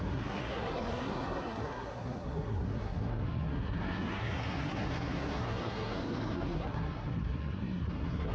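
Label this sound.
wind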